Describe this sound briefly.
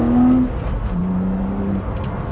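BMW Z4 3.0si's N52 straight-six pulling under acceleration.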